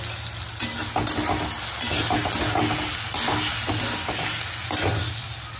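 Flat spatula scraping and tapping around a kadai as gram-flour batter is stirred into frying green chillies, over a steady sizzle of hot oil. The strokes come at uneven intervals.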